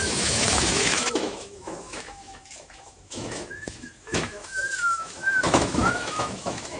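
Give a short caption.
Indistinct chatter of children and adults.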